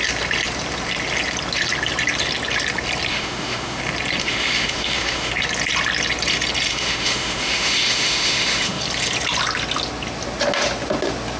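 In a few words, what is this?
pouring liquid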